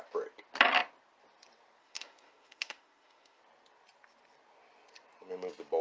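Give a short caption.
Foil wrapper of a cream cheese brick crinkling and tearing as it is unwrapped by hand, in short scattered bursts with quiet gaps between.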